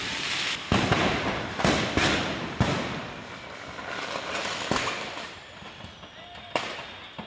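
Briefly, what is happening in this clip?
Fireworks stock going off in a burning fireworks shop.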